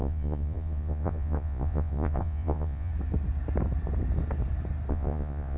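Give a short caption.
Two Union Pacific diesel-electric locomotives rumbling low and steady as they approach at the head of an intermodal train. Wind buffets the microphone with irregular crackles.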